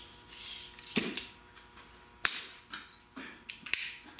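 Compressed air hissing as the pressure is let off a leak-down tester connected to a cylinder, fading out about a second in, then a few sharp clicks and knocks from the tester's fittings being handled.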